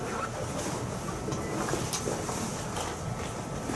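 Steady background room noise, a low rumble under an even hiss, with a few faint clicks.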